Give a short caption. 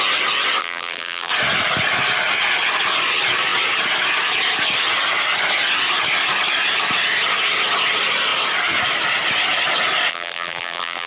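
Propane shrink-wrap heat gun running with a steady, loud roaring hiss as it heats the plastic wrap.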